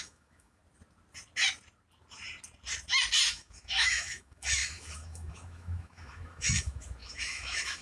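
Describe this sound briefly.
Red-masked parakeets (wild conures) calling in a tree: a run of about a dozen short, harsh squawks at irregular intervals.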